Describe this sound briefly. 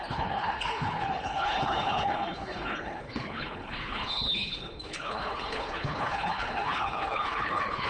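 A basketball is dribbled on a hardwood gym floor during play, the bounces echoing in the large hall, with voices calling out over it.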